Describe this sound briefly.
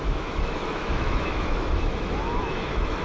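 Boeing 787-9 jet engines at taxi power: a steady jet whine with a faint held high tone over a low, uneven rumble.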